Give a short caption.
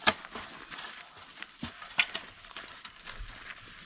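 Goats milling around a feed bucket: a few scattered sharp clicks and knocks.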